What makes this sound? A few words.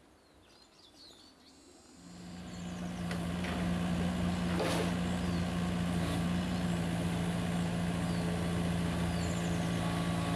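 excavator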